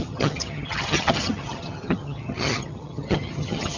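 Small rowing boat on the water: scattered light knocks from the oars and oarlocks, with faint drips and trickles of water.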